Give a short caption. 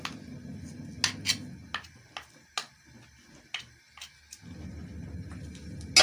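A steel spoon stirring and pressing a sticky flaxseed mixture in a steel plate, giving scattered clicks and clinks of spoon on metal.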